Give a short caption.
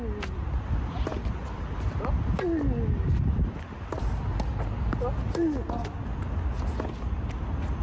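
Tennis racket strings striking the ball in a cross-court forehand rally.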